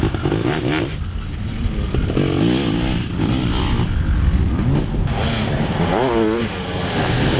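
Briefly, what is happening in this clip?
Sidecarcross outfits' motocross engines racing around the track, revving hard and easing off again and again as they take the jumps and corners, with several machines overlapping.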